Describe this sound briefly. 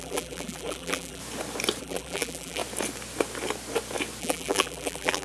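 A person chewing and biting a Hostess Snoball, marshmallow and coconut-coated chocolate sponge cake, with many small irregular mouth clicks.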